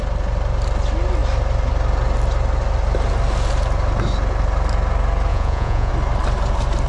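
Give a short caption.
Fishing boat's engine idling with a steady low rumble.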